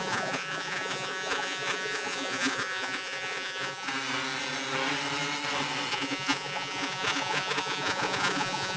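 Several 270cc micro sprint car engines running on a dirt oval, their pitch rising and falling as the cars rev and pass through the turns.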